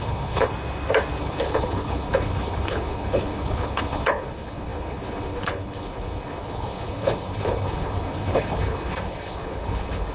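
Screwdriver turning out the fuel pump cover screws on a small-engine carburetor, its metal tip clicking and ticking against the screw heads in scattered, irregular clicks, a few of them sharper than the rest.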